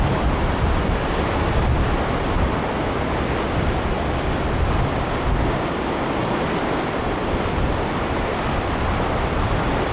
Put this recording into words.
On Haiti, birds sound, wind, the sea washes the shore, Zoom H2n MS+XY